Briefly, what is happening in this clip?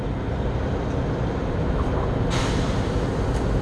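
Steady low rumble of background noise.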